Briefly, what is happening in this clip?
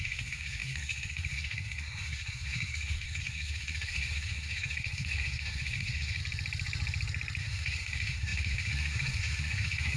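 Power tiller's diesel engine running steadily, growing gradually louder as the machine drives closer.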